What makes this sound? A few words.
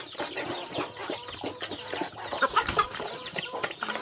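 rooster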